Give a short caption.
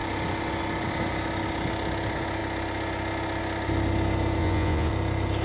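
2007 New Holland C175 compact track loader's diesel engine running steadily.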